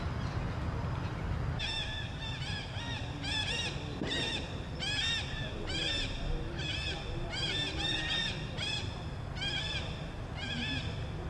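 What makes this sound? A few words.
animal calls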